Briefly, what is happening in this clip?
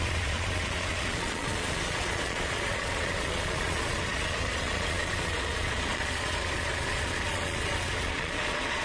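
Band sawmill cutting lengthwise through a teak log: the blade and its drive machinery run with a steady, unbroken mix of machine noise and sawing hiss.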